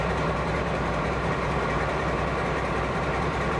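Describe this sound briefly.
Class 35 Hymek diesel-hydraulic locomotive D7076, its Maybach V16 engine running with a steady drone as it heads a train slowly towards the station.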